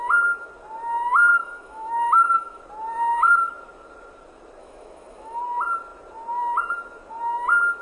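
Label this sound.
bird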